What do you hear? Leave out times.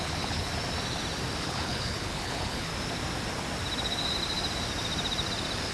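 X400 quadcopter's electric motors and propellers whining high and wavering as it flies at a distance.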